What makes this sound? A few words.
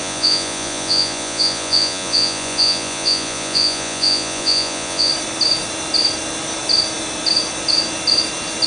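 cricket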